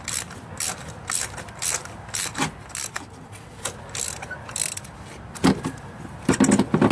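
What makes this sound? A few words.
ratchet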